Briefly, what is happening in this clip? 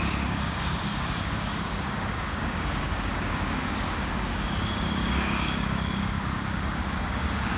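Road traffic on a multi-lane road: cars and motorcycles passing one after another. Steady engine and tyre noise swells each time a vehicle goes by close.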